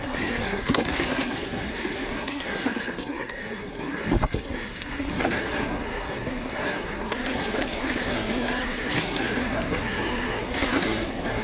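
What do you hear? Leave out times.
Mountain bike rolling along a dirt forest trail: a continuous tyre rumble with the bike rattling over the ground, and sharp knocks over bumps now and then.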